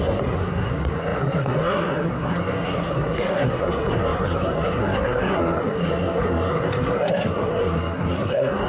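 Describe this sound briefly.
Outdoor race-venue ambience: a loudspeaker announcer's voice and crowd noise over a steady low rumble, with a few short knocks.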